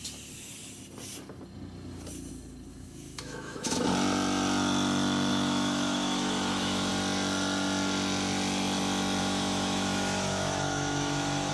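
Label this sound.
paint sprayer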